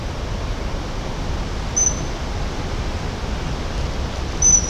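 Hazel grouse whistle: a short, very high, thin note about two seconds in, then a longer note and a short one near the end, over a steady hiss of wind in the leaves.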